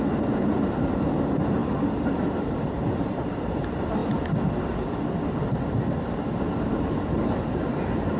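Inside a former JR 205-series electric commuter train running at speed: a steady rumble of wheels on the rails, with a couple of short knocks about four and a half seconds in.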